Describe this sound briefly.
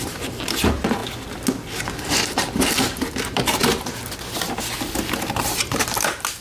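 Hands opening a cardboard toy box and unpacking its contents: cardboard flaps scraping and tearing, plastic packaging crinkling. It comes as a string of irregular rustles and rips with a few brief pauses.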